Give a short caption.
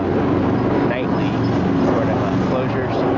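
Road traffic at an airport terminal curbside: vehicle engines running steadily, with indistinct voices mixed in.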